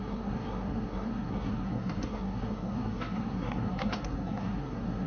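A few computer keyboard key clicks, scattered, with a small cluster about four seconds in, over a steady low electrical hum.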